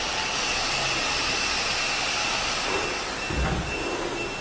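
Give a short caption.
Warning buzzer of a Phoenix PA-7335 in-floor scissor lift sounding on the lift's final descent after the safety height cutout.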